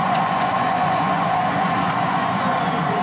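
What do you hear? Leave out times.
Household vacuum cleaner running steadily with a high whine as its nozzle sucks dust from a robot vacuum's clogged sensors.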